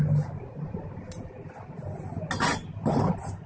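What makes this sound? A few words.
gas stove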